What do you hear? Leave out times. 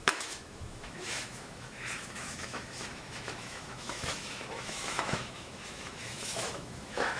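Sheets of printed sticker paper being handled and leafed through.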